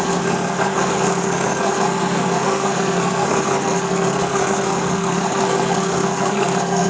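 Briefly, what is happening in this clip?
The forklift's Isuzu 6BG1 inline-six diesel engine idling steadily, heard close up in the open engine bay.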